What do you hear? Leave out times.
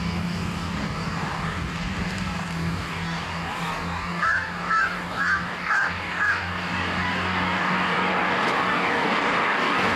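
Classic sports cars passing one after another on a climbing mountain road, their engines pulling hard out of the corner.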